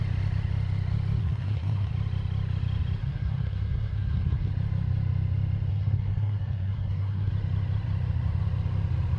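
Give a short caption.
Triumph Street Triple RS's 765 cc inline three-cylinder engine idling steadily.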